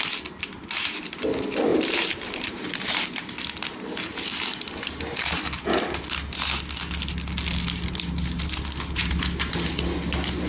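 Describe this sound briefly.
Plastic 3x3 Rubik's cube being turned by hand: its layers click and clack in quick, irregular runs of turns.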